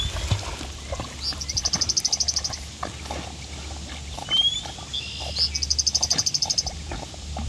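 Outdoor animal calls: a high, rapid pulsed trill of about twelve pulses a second, heard twice for about a second each, with a few short rising chirps in between.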